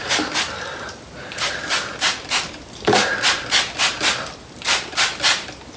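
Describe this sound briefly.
Plastic trigger spray bottle spritzing water onto wig hair.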